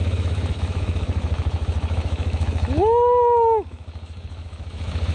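Four-wheeler engine running with a steady low putter. About two and a half seconds in comes one long call, louder than the engine, that rises and then holds for just under a second. The engine is quieter for a moment right after it.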